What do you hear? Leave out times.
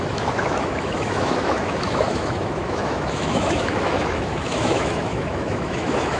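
Choppy river water rushing and lapping against a sandy shore, with small waves splashing irregularly at the water's edge.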